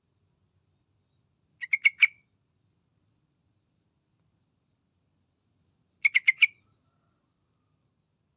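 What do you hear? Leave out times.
Yellow-vented bulbul calling.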